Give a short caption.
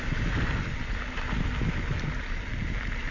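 Wind rushing over the microphone while a Specialized Epic 8 Evo mountain bike rolls along a dry dirt singletrack, its tyres running over dirt and gravel.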